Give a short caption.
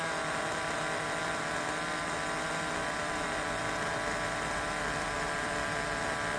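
Small glow-fuel (nitro) engine of a 1/8-scale RC buggy idling steadily.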